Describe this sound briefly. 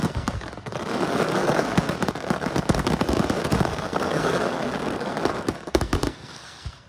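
Fireworks display.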